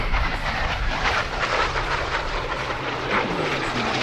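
A TS-11 Iskra jet trainer's single turbojet engine passing low and fast, a loud rushing jet noise with a whine that falls in pitch as it goes by.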